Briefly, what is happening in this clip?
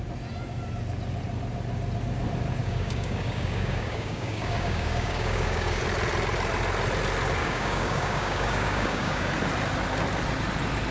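A heavy truck approaching on the road.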